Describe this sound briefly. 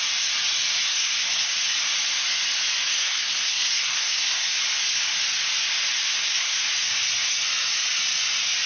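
Handheld compressed-air spray gun spraying continuously: a steady, unbroken hiss of air and spray.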